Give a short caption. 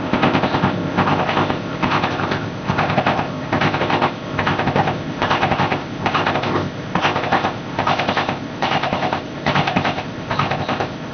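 Freight train's covered hopper cars rolling past, with the steady rumble of steel wheels on rail and an even, repeating clickety-clack as each car's wheel sets cross the rail joints.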